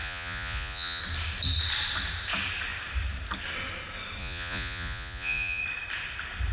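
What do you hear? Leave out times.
Table tennis play: the ball clicking off the rackets and the table in quick, irregular exchanges, with footsteps thumping and short high shoe squeaks on the wooden floor.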